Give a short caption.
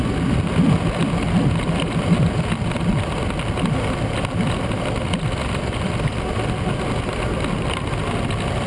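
Motorcycle engine running at road speed with wind rushing over the on-bike microphone.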